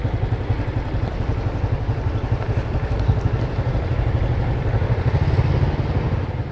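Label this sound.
motorbike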